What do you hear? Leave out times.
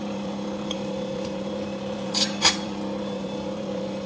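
Electric stand mixer running steadily with a constant hum as it mixes cake batter, with a few sharp clicks of a spoon tapping against the bowl and dishes as ingredients are added.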